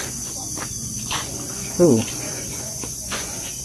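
A steady, high-pitched chorus of insects chirring without a break.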